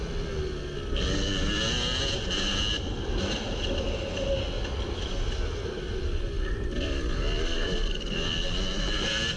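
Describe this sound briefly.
Kawasaki KDX250 single-cylinder two-stroke dirt bike engine revving hard and falling back again and again while riding a dirt track, with wind noise over the microphone.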